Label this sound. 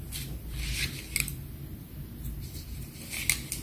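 scissors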